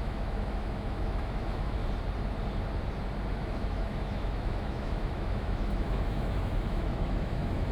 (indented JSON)
{
  "title": "太麻里火車站, 台東縣 - At the train station platform",
  "date": "2018-03-16 09:17:00",
  "description": "At the train station platform, Train arrives at the station",
  "latitude": "22.62",
  "longitude": "121.00",
  "altitude": "59",
  "timezone": "Asia/Taipei"
}